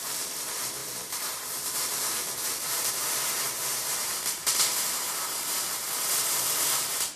The use of the welding wand being used solo.